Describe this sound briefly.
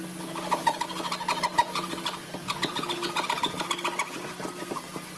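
A Hitachi cordless impact driver runs in stretches, its motor humming steadily and its hammer action rattling in rapid clicks as it drives screws into pine framing.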